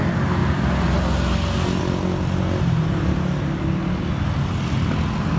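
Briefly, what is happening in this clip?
Road traffic passing close by, mostly motorbikes. A steady low rumble with engine noise swelling and fading as vehicles go past.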